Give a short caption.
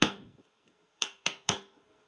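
Hammer striking a steel chisel to chop out a notch in a solid-wood log, with sharp ringing blows in quick groups.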